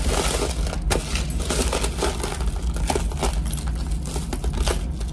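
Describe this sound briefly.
Hands rummaging through a bin of junk jewelry: steady crinkling and rustling dotted with many small clicks of metal and beads.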